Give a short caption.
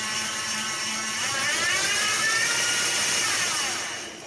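Cyclone 250 W 24 V electric motor whining as it drives the trike's chainset through its short chain, its pitch rising and falling as the speed changes.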